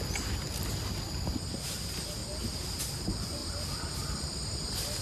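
Insects such as crickets chirring steadily at two high pitches, with a few faint ticks and rustles.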